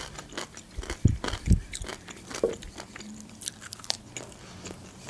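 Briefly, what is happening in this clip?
Close-miked chewing of a crunchy pickled cucumber: a run of wet crunches and mouth clicks.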